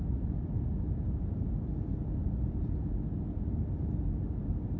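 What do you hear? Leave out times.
Airbus A319-132 cabin noise on descent, heard from a window seat by the wing: the steady rumble of airflow and the IAE V2500 engines.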